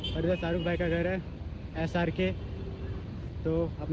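People talking in short stretches over the steady rumble of street traffic.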